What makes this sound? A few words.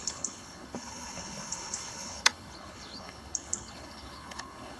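bird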